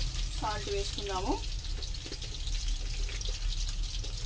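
Peeled boiled quail eggs sizzling in a kadai, a steady frying hiss. A voice sounds briefly in the first second and a half.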